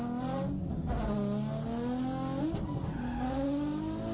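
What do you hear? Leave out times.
Drift car running hard, its engine revving up and down with tyres skidding.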